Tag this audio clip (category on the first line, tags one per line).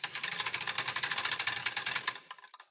Sound effects > Other mechanisms, engines, machines
chain
gears
loadingdoor
machinery
mechanical